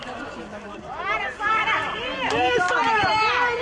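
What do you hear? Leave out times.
Voices shouting and calling out across an outdoor football pitch, with overlapping chatter, coming in bursts with short pauses between them.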